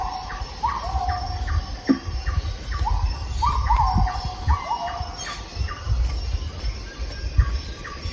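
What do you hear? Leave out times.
Birds calling.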